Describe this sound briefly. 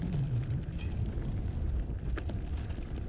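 Mountain bike ridden over a dirt forest trail: tyre rumble with wind buffeting the microphone and frequent rattles and knocks from the bike over the bumps.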